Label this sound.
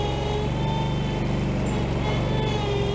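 backhoe engine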